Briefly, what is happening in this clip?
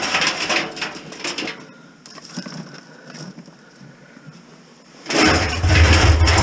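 Tangled scrap insulated wire rustling and clattering in bursts as handfuls are lifted from a plastic crate and dropped into a plastic barrel.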